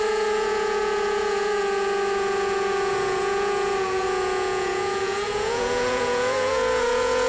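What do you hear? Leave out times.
Brushless motors and propellers of a QAV250 FPV quadcopter whining steadily, heard from the onboard camera. The pitch sags slowly.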